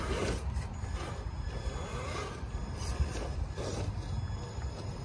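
Traxxas TRX-4 Bronco RC crawler's electric motor and gearbox whining at crawling speed, with its tyres scraping and scrubbing over rock, over a steady low rumble.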